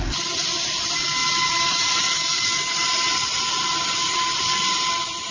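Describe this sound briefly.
Self-built PrintNC CNC router milling a 6061 aluminium plate, a steady hissing noise of spindle and cut.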